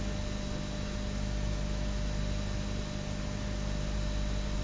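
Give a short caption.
Steady hiss with faint constant electrical hum and whine tones, and no other sound: the background noise of an old silent cine film transfer.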